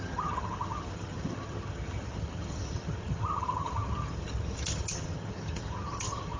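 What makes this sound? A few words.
twigs snapping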